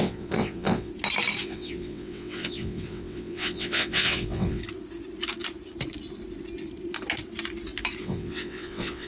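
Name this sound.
hammer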